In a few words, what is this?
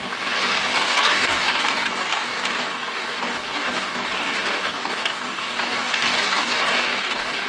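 rain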